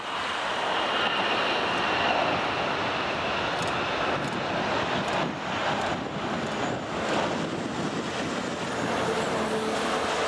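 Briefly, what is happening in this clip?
Boeing 787-9 Dreamliner's twin turbofan engines at takeoff thrust during the takeoff roll and rotation, a steady loud roar.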